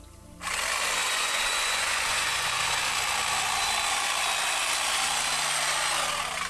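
Corded electric hedge trimmer switching on about half a second in and running steadily as it cuts back an overgrown shrub. It stops near the end.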